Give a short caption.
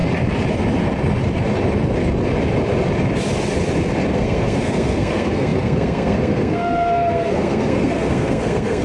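Loud, steady rumble and clatter of a loaded freight wagon rake running past close by on the next track, wheels on rails.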